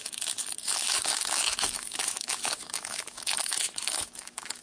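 Foil wrapper of a 2015-16 O-Pee-Chee Platinum hockey card pack crinkling as it is handled and opened: a dense, rapid crackle throughout.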